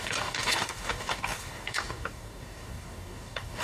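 Clear plastic retail bag with a card header crinkling and crackling as hands pull it open: a quick run of small sharp crackles for about two seconds, then only a few scattered ones.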